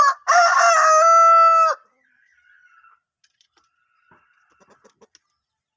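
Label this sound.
rooster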